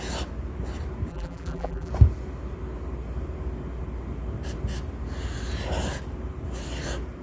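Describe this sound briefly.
Sharpie marker's felt tip rubbing across lined paper in short drawing strokes.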